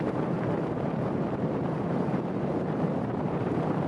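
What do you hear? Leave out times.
Steady wind and road noise from a vehicle driving along a race track, with wind buffeting the microphone. It is an even rush with no clear engine note and no sudden events.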